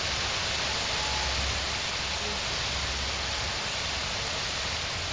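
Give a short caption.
Hot oil sizzling steadily as batter-coated eggplant slices deep-fry in a wide wok.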